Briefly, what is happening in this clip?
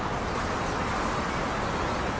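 A steady distant outdoor rumble that swells and fades slowly, with small birds chirping now and then.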